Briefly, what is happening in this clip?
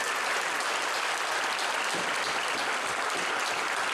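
Theatre audience applauding, the clapping slowly thinning out and fading.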